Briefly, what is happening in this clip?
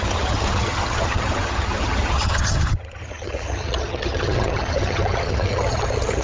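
Shallow stream running steadily over gravel, with a few sharp clicks.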